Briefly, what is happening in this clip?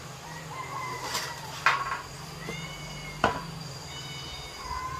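Young pet macaques giving short, high, squeaky calls several times, with a few sharp taps and knocks among them.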